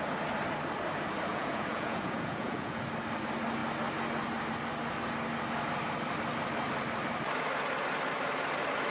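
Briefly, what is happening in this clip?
A heavy truck engine idling steadily.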